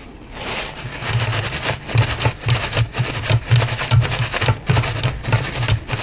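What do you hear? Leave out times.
Paper tissue rubbed and dabbed over a circuit board to dry it, a scratchy rustling with many small irregular taps as it catches on the components.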